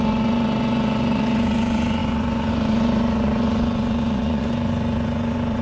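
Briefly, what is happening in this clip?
Small outboard motor running steadily just after starting.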